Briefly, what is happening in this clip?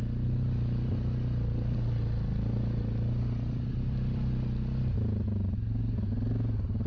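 ATV engine running steadily as the quad rides over a rough, rocky trail.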